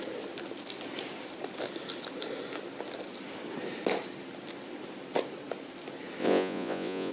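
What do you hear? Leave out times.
Plastic wrapping on a trading-card booster box crinkling and crackling as it is picked at and peeled off, with scattered sharp clicks.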